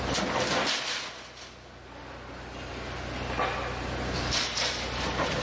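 A workshop machine running with a steady low hum that swells midway, with scattered sharp metal knocks and clanks.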